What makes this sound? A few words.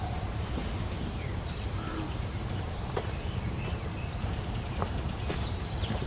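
ambience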